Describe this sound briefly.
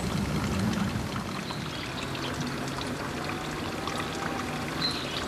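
Running water trickling steadily.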